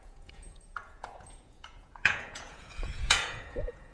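A cordless circular saw knocking and rattling against a slotted 3-inch PVC holder and a chrome wire shelf as it is hung: two sharp knocks about two and three seconds in, with a short clatter between them, after a couple of quiet seconds.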